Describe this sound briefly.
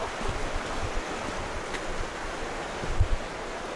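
Steady rush of a flowing river, with a few low thumps underneath.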